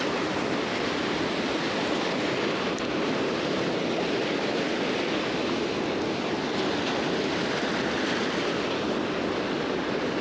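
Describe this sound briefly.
Rough surf washing and breaking against the rocks of a jetty, a steady rushing noise with wind on the microphone.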